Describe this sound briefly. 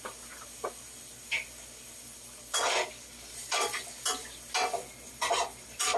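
A spatula scraping and knocking against a wok in runs of quick clatters while vegetables are stir-fried, over a steady faint sizzle.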